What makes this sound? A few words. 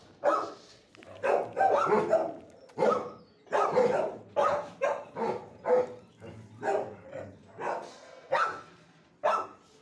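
dog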